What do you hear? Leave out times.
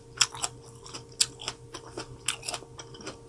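A person chewing vegetables and fruit close to the microphone.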